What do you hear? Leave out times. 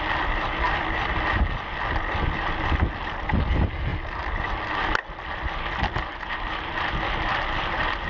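Bicycle tyres rolling over a dirt and gravel trail at speed, making a continuous tyre noise with a steady hum. Wind buffets the microphone in irregular low gusts.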